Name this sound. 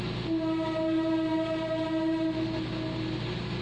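train horn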